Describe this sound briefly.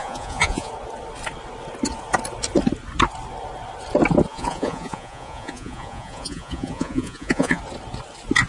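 Scattered light clicks and taps of desoldering work on a circuit board, with removed capacitors and tools set down on the bench, over a faint steady hum.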